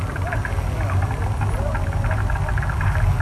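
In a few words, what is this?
rocket launch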